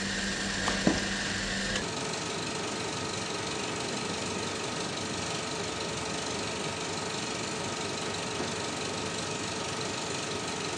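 A small mechanism running steadily under an even hiss, with a short knock about a second in.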